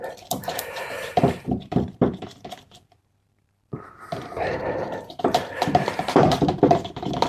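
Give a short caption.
Paint being stirred in a tin to mix in a splash of thinners: bursts of quick, repeated scraping and knocking against the tin.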